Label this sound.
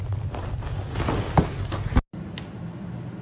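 cat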